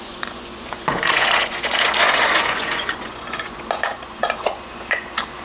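Pinto beans poured from a glass container into a pot of boiling broth: a rattling, splashing pour for about two seconds, then a series of clinks and taps as the last beans are pushed out of the glass with a wooden spoon. A steady hum runs underneath.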